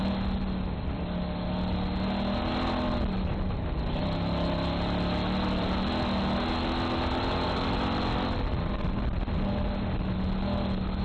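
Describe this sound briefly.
Dirt-track race car's engine heard from inside the car, loud and steady, its pitch dropping and climbing again several times as it laps the track.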